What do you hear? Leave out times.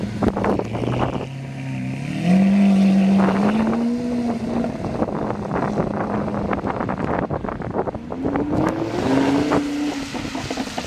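Lamborghini Aventador V12 accelerating away.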